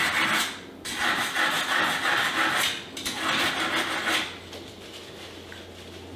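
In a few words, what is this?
knife sharpener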